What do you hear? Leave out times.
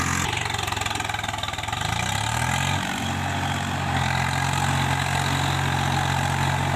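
Diesel farm tractor engine running steadily while working through a flooded paddy field.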